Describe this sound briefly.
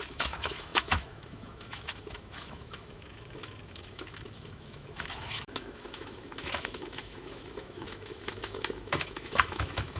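Hands rubbing salt and seasoning into whole red-tail fish in a metal bowl, with scattered clicks and knocks against the bowl.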